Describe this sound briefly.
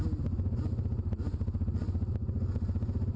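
Bennche BigHorn 700 side-by-side's engine running steadily at idle, heard from inside its cab as a loud, constant low drone.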